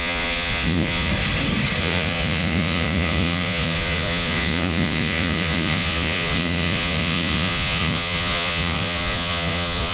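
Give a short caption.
Steam hissing steadily from around the cylinders of the Peppercorn A1 Pacific steam locomotive Tornado.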